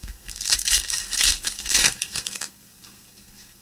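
Foil wrapper of a 2013 Totally Certified football card pack being torn open and crinkled, a run of crackling tears that dies away about two and a half seconds in.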